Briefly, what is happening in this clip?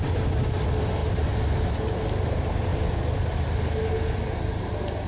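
Small steam tank locomotive hauling a train of coaches slowly on a curve.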